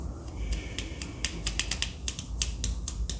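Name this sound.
clicks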